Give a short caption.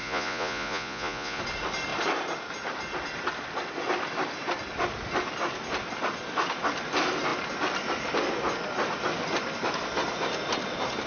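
Narrow-gauge 2-6-0 steam locomotive running with a rhythmic clatter, sounding two blasts on its chime whistle.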